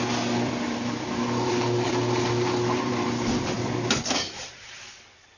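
Top-loading washing machine switched on at the cycle knob, running with a steady electrical hum and hiss, showing that the rebuilt timer still starts it. About four seconds in it is switched off with a click and the sound dies away.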